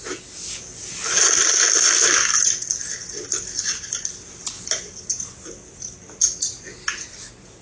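Plastic cookie tray and wrapper of an Oreo package crinkling in one burst of about a second and a half, then light clicks and rustles as a cookie is taken out.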